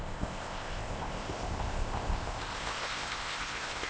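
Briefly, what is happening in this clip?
Wind blowing outdoors.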